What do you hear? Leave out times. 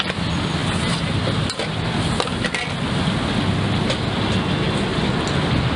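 Pad thai stir-frying in a wok: steady sizzling.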